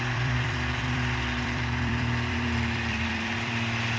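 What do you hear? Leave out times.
A Nissan trailer truck's diesel engine running at steady, even revs, a continuous low drone.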